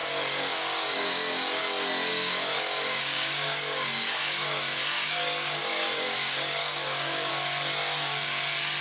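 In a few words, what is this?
sander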